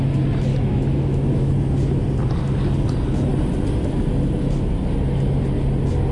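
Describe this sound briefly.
City street traffic: a steady low rumble of car engines.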